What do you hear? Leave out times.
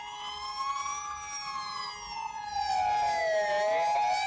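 Fire siren wailing.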